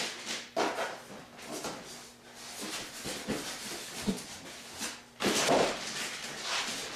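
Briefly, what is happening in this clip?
Plastic bag crinkling and rustling as it is handled around a large computer case.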